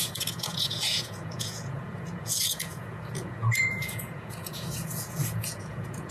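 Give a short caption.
Scissors snipping through thin paper, cutting petal shapes: a run of short, irregular snips with gaps between them.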